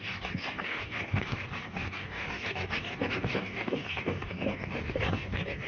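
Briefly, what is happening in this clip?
Birds chirping, with scattered short clicks and rubbing from a cloth wiping down a wet motorcycle.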